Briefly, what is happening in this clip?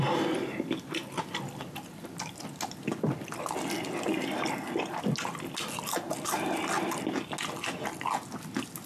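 Close-miked chewing and biting of fried chicken legs, with many short crisp clicks throughout.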